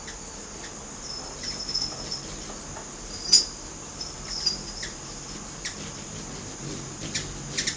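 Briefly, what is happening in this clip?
Steady, pulsing high-pitched trill of insects. Over it come a handful of sharp, very high chirps.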